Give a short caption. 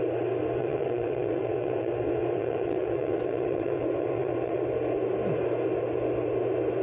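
Steady even hiss of an old recording's noise floor, narrow in range like a radio or telephone line, with a faint low hum under it.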